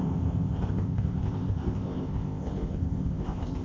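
Airliner cabin noise during the landing approach: a steady, loud rumble of jet engines and airflow.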